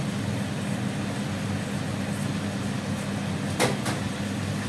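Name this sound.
induction cooker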